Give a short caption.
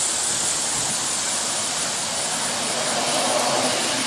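Steady, high-pitched, finely pulsing insect buzz over outdoor background noise.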